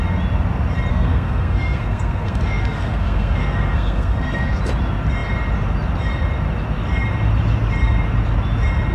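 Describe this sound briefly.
Norfolk Southern freight train's lead diesel locomotives rumbling past at low speed.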